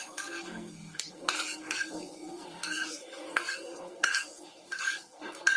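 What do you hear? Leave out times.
A spatula scraping fried chutney ingredients out of a metal kadai into a small stainless steel bowl: a run of scrapes and clinks, several with a short metallic ring.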